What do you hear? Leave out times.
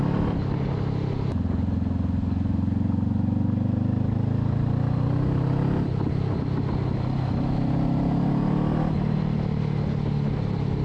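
Honda CB500X's parallel-twin engine running under way on a dirt road, its revs rising and falling several times as the rider works the throttle.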